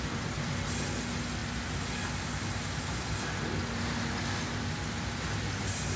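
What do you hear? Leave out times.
Large sawmill headrig band saw and log carriage running as a log is fed through the blade: a loud, steady industrial din with a constant low hum beneath it.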